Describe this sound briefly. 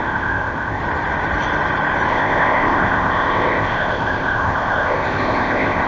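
Lorry diesel engine running steadily at low revs, heard from inside the cab as the truck manoeuvres slowly, with a steady high whine over it.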